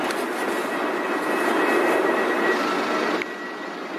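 A steady rushing noise, like passing traffic, that cuts off suddenly near the end.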